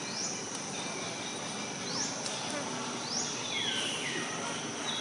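Insects buzzing steadily, with short rising high notes repeating every second or two and a few falling calls in the second half.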